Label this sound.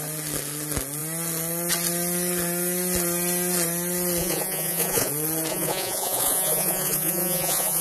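string trimmer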